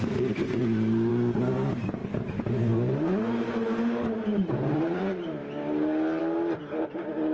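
Rally car engine revving hard as the car passes and pulls away, its pitch climbing and dropping with each gearshift, with a few sharp cracks about six and a half seconds in.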